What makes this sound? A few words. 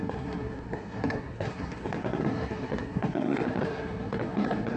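fireworks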